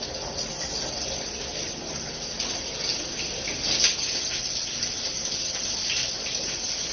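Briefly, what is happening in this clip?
Shower running: a steady hiss of water spraying and splashing onto a tiled shower floor.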